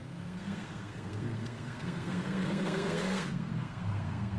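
Subaru Impreza rally car's flat-four engine revving hard as the car approaches, growing louder; the revs climb past the middle and then drop off sharply as the driver lifts.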